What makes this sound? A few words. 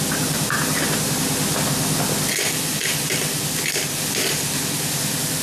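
pepper grinder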